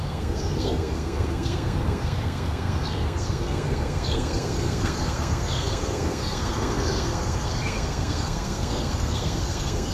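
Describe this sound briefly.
Small birds chirping steadily over a low, constant rumble.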